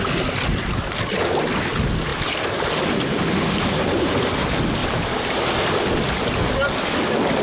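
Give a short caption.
Wind buffeting the microphone over water splashing around an outrigger canoe as it is paddled.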